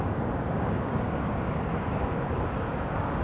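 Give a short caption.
River water rushing steadily around rocks, a constant even rush with a heavy low rumble and no separate sounds standing out.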